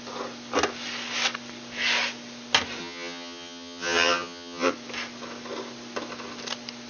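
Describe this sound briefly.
Scissors cutting through wig-making net: irregular sharp snips and clicks, with a few short rasping cuts, over a faint steady hum.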